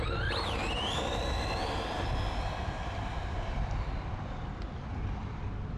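Brushless electric motor of a Hobao EPX RC truck (2S, 5400kv) whining under throttle: the pitch sweeps up and down about half a second in, then climbs steadily for a couple of seconds as the truck accelerates away, and fades.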